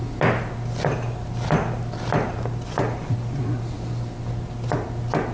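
Chef's knife chopping diced onion on a plastic cutting board: five even knocks about two thirds of a second apart, a pause of about two seconds, then three quicker knocks near the end.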